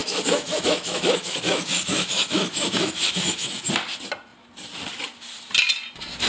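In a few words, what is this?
knife sawing foam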